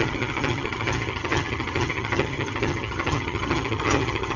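Tractor's diesel engine idling, a steady low throb at about four beats a second.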